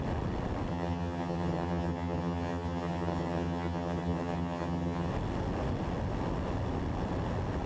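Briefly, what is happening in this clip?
Single-engine propeller airplane in flight: a steady drone of engine and propeller mixed with wind rushing past a wing-mounted camera.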